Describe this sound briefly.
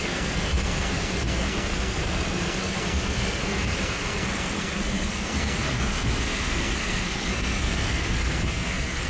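Hurricane wind and heavy rain roaring steadily.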